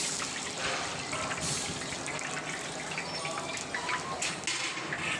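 Vegetable Manchurian balls deep-frying in a kadai of hot oil: a steady loud sizzle with scattered pops. In the second half come a few sharp clicks as the wire spider skimmer knocks against the steel colander.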